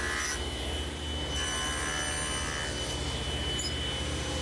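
Table saw running, its blade making shallow shoulder cuts across a wooden door rail for a tenon: two passes of rushing cutting noise over the saw's steady hum and high whine. Near the end the whine starts to fall in pitch.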